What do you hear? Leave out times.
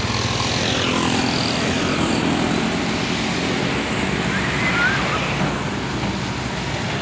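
Caterpillar 320D excavator's diesel engine running steadily as it works, with road traffic passing close by, including motorbikes.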